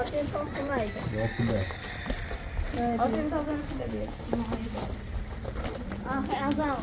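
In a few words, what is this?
rooster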